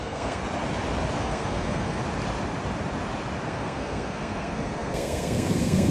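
Steady rush of wind and surf. From about five and a half seconds in, wind buffets the microphone with a heavy low rumble.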